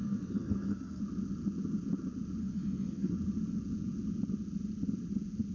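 Heavy thunderstorm rain drumming on the wooden falcon nest box, a loud, steady, crackling low rumble over a constant low hum, with one sharp click about five and a half seconds in.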